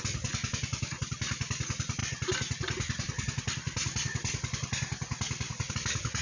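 20 HP Peter-type diesel engine running steadily, each firing heard as a low, even thud about nine times a second.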